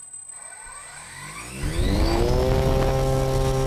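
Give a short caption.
Electric aircraft motor of about 1.2 kW spinning up a large propeller.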